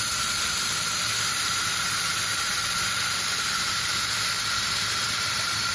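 Steady hiss of an automatic 2000 W laser welder running a wire-fed weld pass along a stainless steel seam, with a steady high tone over the hiss.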